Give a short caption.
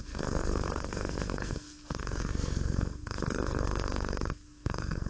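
Domestic cat purring steadily in a slow rhythm.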